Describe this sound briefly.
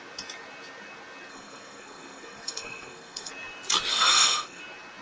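Computer mouse clicking a few separate times, faint.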